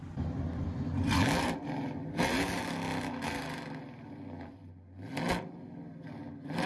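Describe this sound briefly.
Chevy Silverado 6.2-litre V8 through long-tube headers, high-flow cats and a Borla ATAK cat-back dual exhaust.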